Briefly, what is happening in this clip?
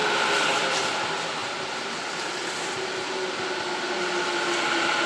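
Tobu 50000-series electric train pulling in and braking. The wheels rumble on the rails under a motor whine whose tones fall steadily in pitch as the train slows.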